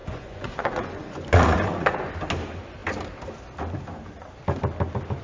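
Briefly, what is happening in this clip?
Table football in play on a Leonhart foosball table: sharp knocks of the ball being struck and the rods clacking against the table.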